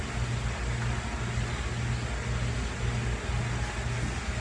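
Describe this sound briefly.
Steady low hum of a small room's background noise.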